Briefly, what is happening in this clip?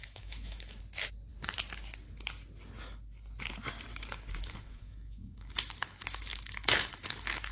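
Plastic bag of Keitech soft-plastic lures crinkling as it is handled and opened to take a lure out, in irregular bursts with short pauses.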